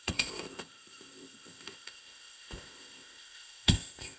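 Ball-peen hammer striking a brass punch to drive the feed nut out of a Bridgeport milling vise body, each blow with a short metallic ring. Two quick taps at the start, another about two and a half seconds in, and the loudest blow near the end.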